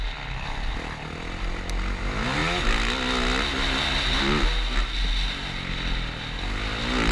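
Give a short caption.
Yamaha motocross bike's four-stroke engine at race pace, heard on board.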